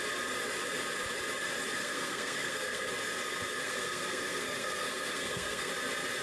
Sound effects > Objects / House appliances
Toilet at 21 Tagish Rd. - Main floor - Kohler
Flush of a Kohler toilet in the main floor bathroom of 21 Tagish Rd. in Whitehorse, Yukon. Recorded on a Zoom H2n using the standard setting for recording toilets north of the 60th parallel: 60-degree stereo.
toilet, toilet-flush, yukon, field-recording